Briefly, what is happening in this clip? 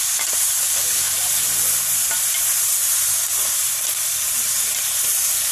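Chunks of village chicken frying in oil in a metal pot over an open wood fire, with a steady sizzle, being stirred. Scattered small clicks and pops run through it. The meat is being browned before water is added.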